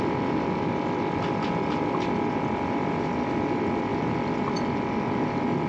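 Steady mechanical hum with a constant faint whine over a watery hiss, with a few faint light clicks.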